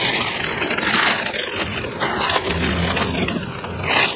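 Masking tape being peeled and masking paper and plastic sheeting crinkling as they are pulled off painted wheel rims, in several rasping bursts, the strongest about a second in and another near the end.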